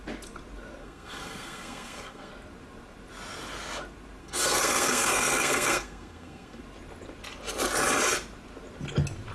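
A person slurping instant ramen noodles. One long, loud slurp comes about halfway through and a shorter slurp follows a couple of seconds later.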